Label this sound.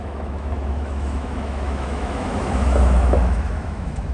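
car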